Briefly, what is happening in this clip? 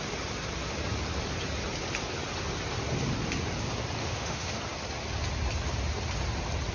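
Steady heavy rain pouring down, with scattered drop ticks.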